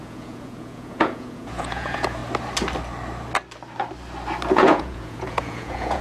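Large plastic CAT toy dump truck pushed across carpet: its wheels rumble low while the hollow plastic body clacks and knocks, the loudest knock a little under five seconds in.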